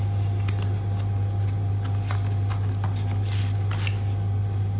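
Cardboard packaging of a Velcro watch band being opened by hand: light scattered clicks, scrapes and rustles of card and paper as the box is worked open and its inner tray slid out, with a longer rustle about three and a half seconds in. A steady low hum runs underneath.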